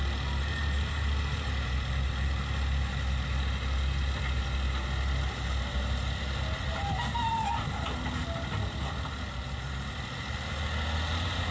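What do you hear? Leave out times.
Diesel engines of a wheeled excavator loading soil into a trolley and of a Massey Ferguson 240 tractor standing by, running in a steady low drone that eases off and picks up again as the excavator works.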